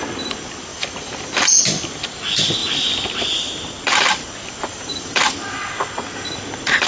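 Sharp, dry clicks: a loud single snap about one and a half seconds in, then runs of three or four rapid clicks about halfway through and again near the end, with a single click between them.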